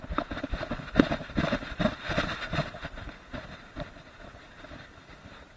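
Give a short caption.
Rustling and rapid clicks of a chest-mounted SJ4000 action camera as the dog wearing it moves, her fur and the harness rubbing against the camera housing.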